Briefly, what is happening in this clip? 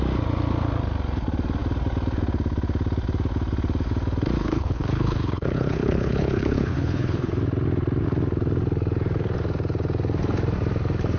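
Dirt bike engine running and revving up and down with changing throttle as it is ridden.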